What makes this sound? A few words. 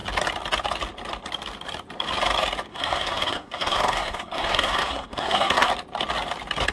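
computer keyboard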